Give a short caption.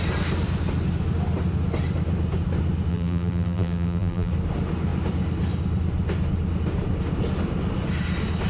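Tezgam Express passenger train running at high speed: a steady heavy rumble of wheels on rail with scattered clicks.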